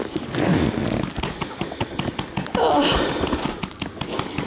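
Rustling and irregular small clicks and knocks from clothing and handling close to a body-worn camera's microphone, with a faint vocal sound about three seconds in.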